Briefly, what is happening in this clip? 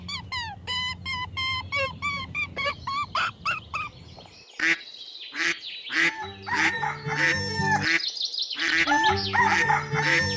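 Poultry calls.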